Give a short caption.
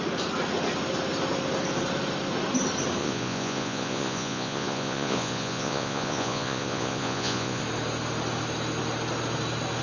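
Interior running noise of a KiHa 47 diesel railcar: the diesel engine under way over a steady rumble of wheels on rail, with a few sharp clicks from the track.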